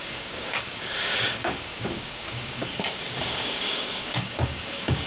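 Lathe carriage being cranked slowly along the ways by its handwheel: faint, scattered light clicks and ticks from the moving carriage and taper-attachment slide.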